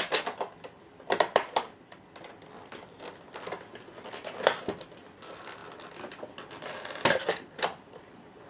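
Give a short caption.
Irregular hard plastic clicks and knocks as the base plate of a Sanyo upright vacuum cleaner is handled and pushed down onto the cleaner's body by hand.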